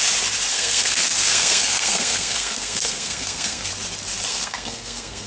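Footsteps and rustling through forest undergrowth, brushing against leaves and branches, with a few sharp snaps along the way. The sound cuts off abruptly near the end.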